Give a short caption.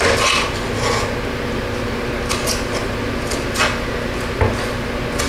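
Kitchen knife slicing through a tomato on a cutting board.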